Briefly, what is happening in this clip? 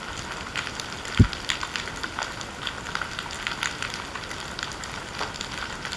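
Underwater ambient crackle: a steady, dense patter of fine clicks and pops on the seabed, heard through an underwater camera.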